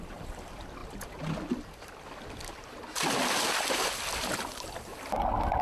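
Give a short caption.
Underwater ambience: muffled rushing water with many scattered sharp clicks.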